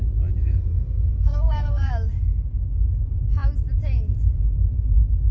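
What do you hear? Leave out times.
Steady low road rumble of a moving car, heard from inside the cabin.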